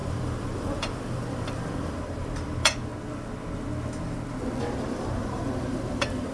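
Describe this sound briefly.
Restaurant kitchen noise: a steady low hum and hiss, with a few sharp clinks of utensils or dishes.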